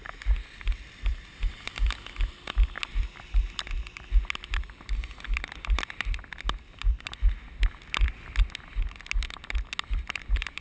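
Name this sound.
footsteps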